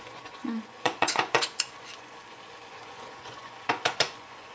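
Metal spoon clinking and scraping against a blender's blade base while scraping out blended green paste: a cluster of sharp clinks about a second in and two more near the end.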